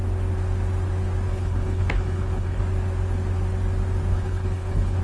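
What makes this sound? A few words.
electrical hum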